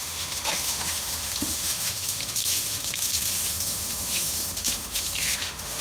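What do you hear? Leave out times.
Water running and splashing, with many scattered knocks and clinks.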